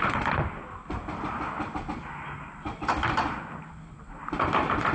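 Airsoft gunfire: several bursts of rapid snapping shots, about ten a second, with short pauses between bursts.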